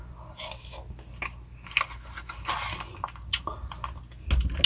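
A spoon scooping crumbled feta cheese out of a plastic tub: scattered small clicks and scrapes, with a louder knock near the end.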